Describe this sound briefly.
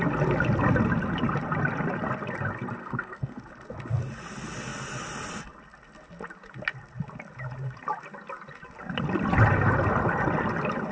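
Scuba diver's regulator breathing, heard underwater.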